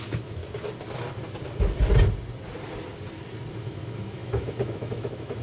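A heavy cardboard case of bottled protein shakes set down with one solid thump about one and a half seconds in, amid lighter rustling and handling sounds as items are moved about.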